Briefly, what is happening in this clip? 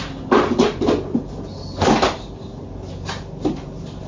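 Irregular kitchen clatter: scattered knocks, taps and short rustles of someone handling cupboards, dishes and food while making a sandwich, with a low steady hum underneath.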